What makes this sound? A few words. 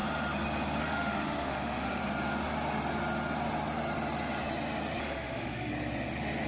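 road roller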